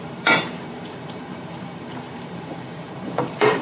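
Two sharp knocks of cookware against a ceramic casserole dish, about three seconds apart, as the skillet and a wooden spatula hit the dish while the sausage and cabbage mixture is scraped in.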